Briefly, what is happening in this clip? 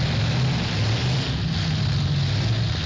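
Demolition derby cars' engines revving hard and loud, their pitch rising and falling as the cars push at one another.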